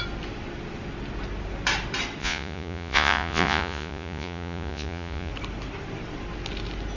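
A metal knife clinking against tableware: a few light clinks about two seconds in, then a louder couple about a second later, over a steady low room hum.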